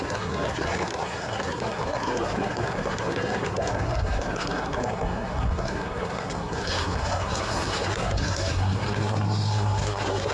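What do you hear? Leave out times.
River current rushing and burbling over a shallow rocky run, heard close to the water surface.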